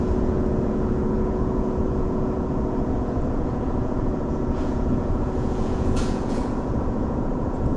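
Steady machine hum with several held tones over a low rumble, and a few faint ticks.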